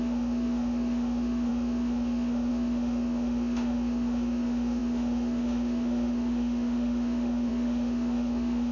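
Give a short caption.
A steady, unbroken hum at one low pitch.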